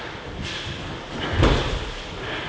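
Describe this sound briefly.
Impacts of two fighters grappling on gym mats.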